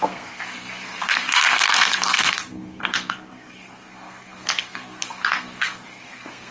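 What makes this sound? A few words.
snack bag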